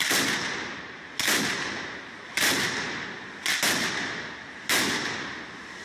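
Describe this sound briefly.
A batteria of ground firecrackers going off in a chain.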